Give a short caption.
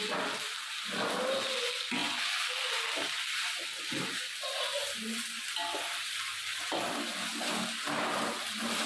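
Water spinach (kangkung) goes into a hot wok of frying belacan.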